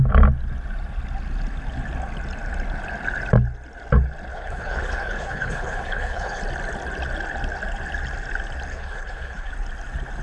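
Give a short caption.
Fast stream water rushing, heard through a camera held underwater.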